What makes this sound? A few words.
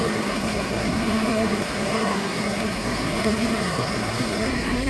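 ice auger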